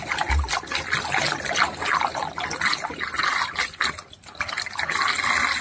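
Cold water poured from a glass bottle into a plastic funnel, splashing in uneven spurts. The stream breaks off briefly about four seconds in, then runs on more steadily.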